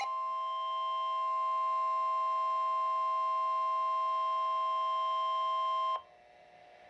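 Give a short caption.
Weather alert radio sounding a severe thunderstorm warning through its speaker. A brief high warbling data burst comes first.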